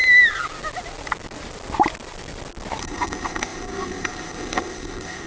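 Muffled underwater sound of a swimming pool, heard through a submerged camera's microphone: scattered sharp clicks and pops of water and bubbles. A short falling squeal sounds right at the start.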